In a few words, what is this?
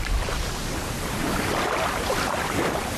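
ocean waves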